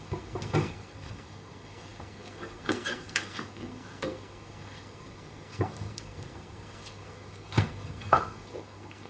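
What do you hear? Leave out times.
Split firewood logs being lifted from a metal log rack and stacked into an unlit fireplace: irregular wooden knocks and clunks of log on log, a dozen or so.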